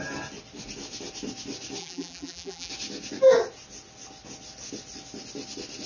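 Crayon rubbed back and forth on paper in quick, even strokes, a soft scratchy rhythm. About three and a half seconds in there is a brief pitched vocal sound that glides up and down.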